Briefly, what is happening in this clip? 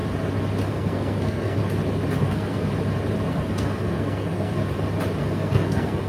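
Indesit IDC8T3 condenser tumble dryer running mid-cycle: a steady low hum and drum rumble, with scattered light clicks throughout.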